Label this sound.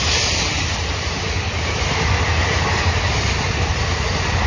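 train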